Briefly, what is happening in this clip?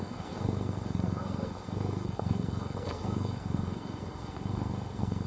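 A 22-year-old domestic cat purring quietly and steadily, the purr swelling and dipping with its breathing.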